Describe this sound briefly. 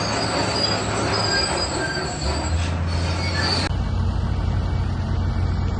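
Crawler bulldozer pushing rock and earth: its diesel engine runs under load while the steel tracks squeal and clank.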